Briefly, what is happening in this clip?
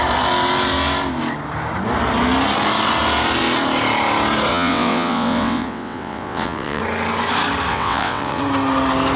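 Drift cars sliding through the course, their engines revving hard with the pitch rising and falling, over continuous tyre squeal.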